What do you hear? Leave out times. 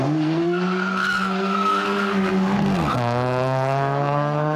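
Performance car engines revving hard as cars accelerate past, in several passes one after another.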